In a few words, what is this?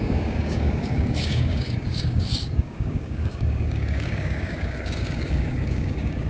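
traffic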